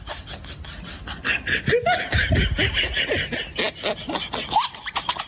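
Laughter: a run of short, quick bursts that starts about a second in, is loudest for the next couple of seconds, and fades near the end.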